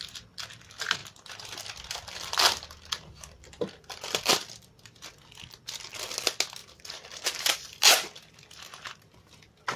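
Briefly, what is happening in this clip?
Clear plastic bags and paper envelopes crinkling, rustling and tearing as they are slit open with a small knife and the banknote bundles inside are pulled out and handled. The rustling comes in irregular bursts, with a few sharp clicks.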